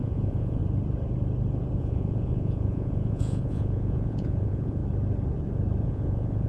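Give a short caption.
Car engine running with a steady low hum, heard from inside the cabin.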